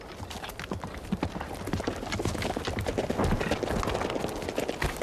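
Rapid, irregular clopping footfalls on hard ground, growing louder over the first few seconds.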